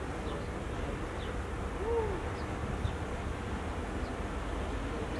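Low steady rumble of a diesel locomotive approaching slowly in the distance, with birds calling over it: one arched coo about one and a half seconds in and a few faint high chirps.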